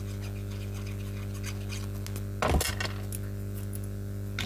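A short clinking rattle of small hard objects being handled, about two and a half seconds in, with a few faint clicks around it, over a low steady hum.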